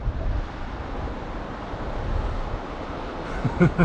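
Steady rushing of river water, with a low rumble of wind on the microphone.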